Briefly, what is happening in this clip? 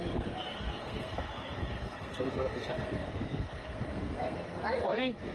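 Busy airport entrance ambience: a steady low rumble of traffic and crowd noise.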